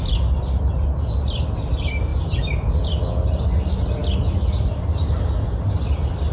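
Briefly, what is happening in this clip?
Small birds chirping in a tree: many quick, short chirps overlapping, busiest through the first two-thirds and thinning out later. Under them runs a steady low rumble of suburban background noise.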